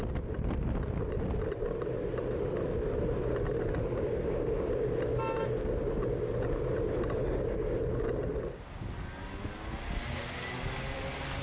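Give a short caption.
Road traffic noise: motor vehicle engines running steadily.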